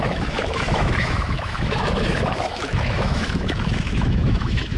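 Kayak paddle strokes dipping and splashing in calm river water, with wind rumbling on the microphone.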